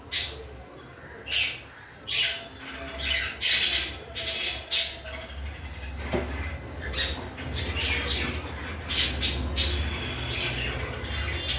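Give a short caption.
Small plastic toy spoon scraping and stirring in a plastic toy bowl.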